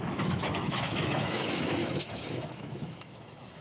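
River ice crunching and crackling, a dense run of fine cracks heard through a phone's microphone, loudest in the first two seconds and then fading.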